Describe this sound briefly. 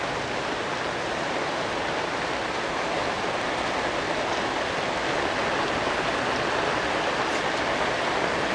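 Heavy thunderstorm rain falling, a steady dense hiss.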